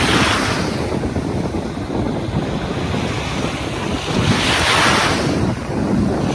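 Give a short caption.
Small sea waves washing in the shallows.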